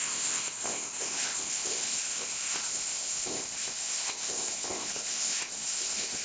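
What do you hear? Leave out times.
Drumsticks, potatoes and tomatoes in masala frying in a kadhai with a steady sizzle, a metal spatula stirring and scraping the pan now and then.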